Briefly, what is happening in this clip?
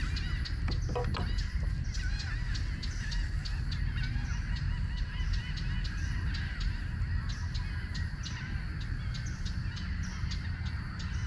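Birds giving short calls over and over, above a steady low rumble.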